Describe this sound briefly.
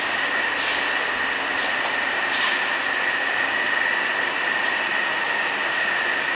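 Steady hiss with a constant high-pitched whine, broken by a few faint clicks and three soft thumps.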